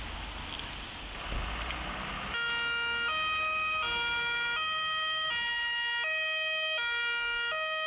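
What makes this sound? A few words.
siren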